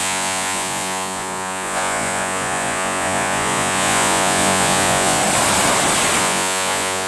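Small ocean waves breaking and washing up a sandy beach, the surf growing louder about halfway through, with wind buffeting the microphone.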